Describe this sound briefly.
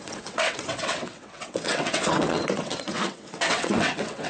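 Large cardboard toy box with clear plastic windows being handled and opened.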